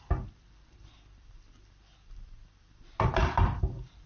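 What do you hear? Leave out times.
A serving spoon knocking and scraping against the cooking pot and plate as pasta is dished out.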